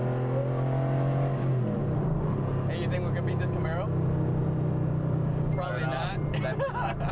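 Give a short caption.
Air-cooled 3.6-litre flat-six of a Porsche 964 Carrera 2 with a lightweight flywheel, heard from inside the cabin as it accelerates hard, climbing in pitch and dropping back at gear changes of its five-speed manual.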